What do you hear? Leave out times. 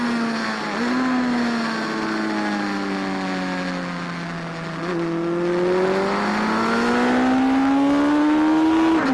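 P&M Kawasaki classic racing motorcycle's four-cylinder engine at high revs, heard from onboard.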